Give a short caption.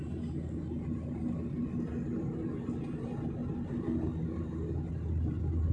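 Steady low drone of a jet airliner's engines and airflow heard inside the cabin in flight.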